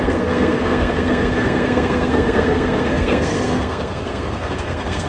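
Steam locomotive 464.202 running at speed, with rushing and clattering train noise, while a steady droning note from the NOHAB M61 diesel locomotive running alongside on the parallel track sounds until about four seconds in, then stops.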